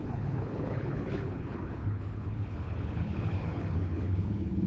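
An engine running steadily with a low, pulsing hum, growing louder and higher near the end.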